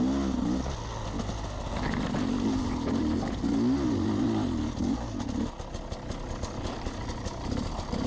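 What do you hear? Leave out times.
Off-road dirt bike engine under way, its revs rising and falling again and again as the rider works the throttle along a rough trail.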